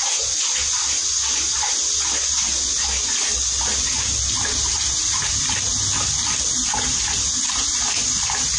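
Water running steadily from a kitchen tap into a stainless steel sink, the stream broken up by a dog drinking from it.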